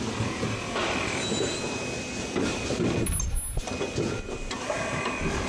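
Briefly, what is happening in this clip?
Richpeace automatic cup-mask production line running: its chain conveyor and pneumatic stations clicking and clacking irregularly over a steady mechanical hum, with a faint steady high tone.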